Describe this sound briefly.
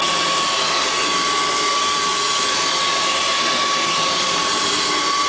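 Belt sander running steadily with a whine, beveling the edge of a wooden transom form.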